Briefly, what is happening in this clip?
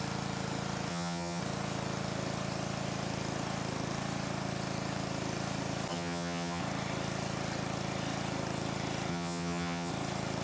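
Gasoline pressure washer running steadily under load, its engine humming beneath the loud constant hiss of a high-pressure water-and-sand jet blasting rusty steel through a sandblasting attachment.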